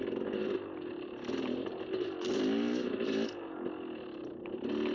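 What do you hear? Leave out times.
KTM dirt bike engine running under a rider on single-track trail, its note rising and falling as the throttle is opened and closed.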